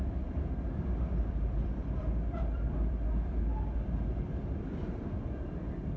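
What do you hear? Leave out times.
Container freight train rolling past.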